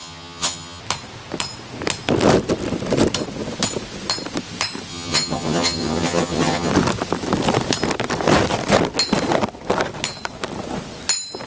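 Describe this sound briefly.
Hand hammer striking a red-hot blade of farrier's rasp steel on an anvil.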